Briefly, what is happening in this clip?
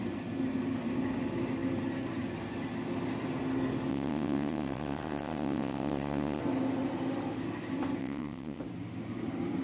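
Metal planer running while it cuts the ways of a cast-iron lathe bed.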